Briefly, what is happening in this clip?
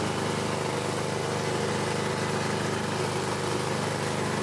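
Small engine-driven meat and chili grinder running steadily under load, its auger grinding peanuts that come out of the die in strands for sambal.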